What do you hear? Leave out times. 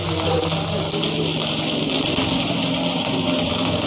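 Chopped onion, capsicum, garlic and green chillies sizzling steadily in oil in a black iron kadai, over a steady low hum.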